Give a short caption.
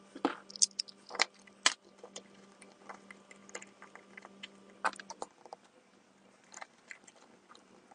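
Scattered sharp clicks and crackles of hands and a soldering iron working on an LED bulb: the plastic housing being handled while wires are soldered onto the new LED panel's contacts, sped up fourfold.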